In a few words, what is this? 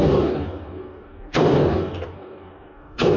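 gunshot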